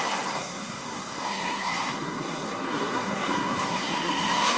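Electric RC speedboat's motor whining steadily as the boat runs across the water, the pitch rising several times as the throttle is opened.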